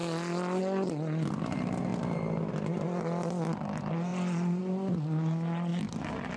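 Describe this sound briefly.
Ford Fiesta R5 rally car's turbocharged 1.6-litre four-cylinder engine at full throttle, climbing in pitch and dropping back with each upshift, again and again.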